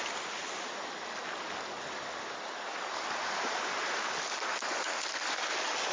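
Sea washing against a rocky shore with wind, an even hiss of waves, and a few sharp clicks about five seconds in.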